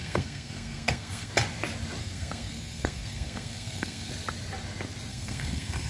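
Footsteps on hard paving, short sharp steps about two a second, over a steady low rumble and hiss of open air.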